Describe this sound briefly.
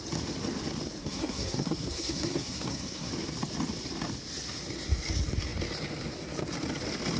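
Dog sled gliding over snow: a steady scraping hiss from the runners, with small knocks and rattles from the sled.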